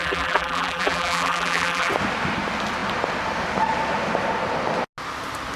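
Road traffic on a city street: the steady noise of passing cars' tyres and engines, swelling as a car goes by about one and a half seconds in. The sound cuts out abruptly for a moment near the end.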